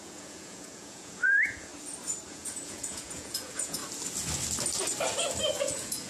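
Puppies playing on a concrete floor: a short, high, rising squeal about a second in, then claws clicking and skittering with whines and whimpers.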